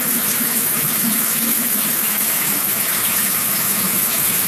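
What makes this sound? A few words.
running water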